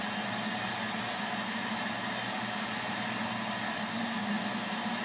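Stadium crowd cheering, a steady unbroken wash of noise, heard through a television's speaker.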